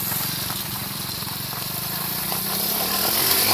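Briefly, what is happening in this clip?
Small single-cylinder engine of a 110 cc quad bike running.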